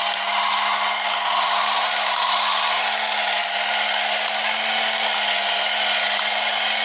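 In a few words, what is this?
model engine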